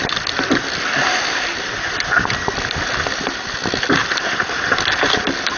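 Wind and water rushing past a sailing yacht under way, with scattered short clicks and knocks from the crew working lines and winches on deck.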